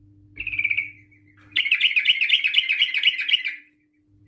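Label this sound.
bulbul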